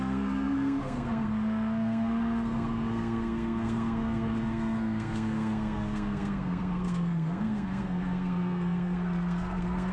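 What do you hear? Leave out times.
Honda Integra Type R DC2's 1.9-litre TODA four-cylinder engine at high revs during a circuit lap, heard from inside the cabin. Its pitch climbs and falls with the throttle, with a few sudden sharp dips.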